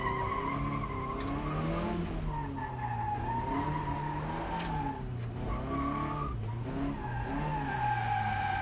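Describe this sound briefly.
Seat 1430's four-cylinder engine heard from on board, revving up and dropping back again and again through gear changes. Over it.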